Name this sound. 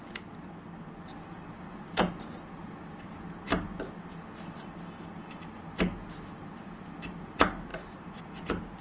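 chisel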